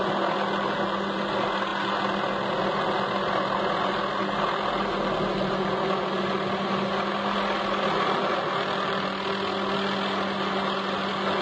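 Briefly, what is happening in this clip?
Helicopter hovering overhead with a slung long line, its rotor and engine noise loud and steady over a constant hum.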